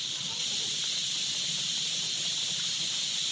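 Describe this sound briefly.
Steady high-pitched drone of insects such as cicadas or crickets.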